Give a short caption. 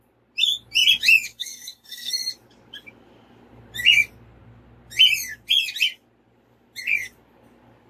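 Bird chirping: many short, high calls, often in quick runs, with a soft low rumble that comes and goes between them.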